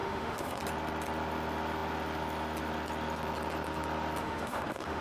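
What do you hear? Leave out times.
Small outboard motor on an inflatable dinghy running steadily.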